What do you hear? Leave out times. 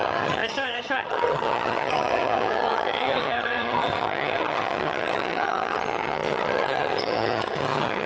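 Echoing sports-gym ambience: many people talking at once, blurred into babble by the large hall, with scattered thuds and knocks of play on the courts.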